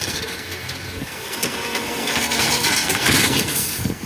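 Dump truck's diesel engine running, with scattered knocks and clatter, loudest about three and a half seconds in.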